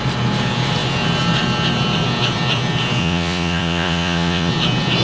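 Electric hair clipper running with a steady buzz as it trims short hair.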